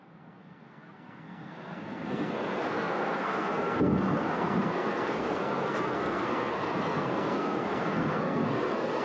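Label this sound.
freight train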